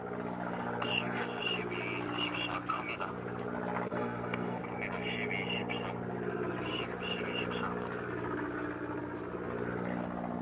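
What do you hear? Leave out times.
Fishing reel being cranked to bring up a hooked squid. Under it runs the boat engine's steady hum.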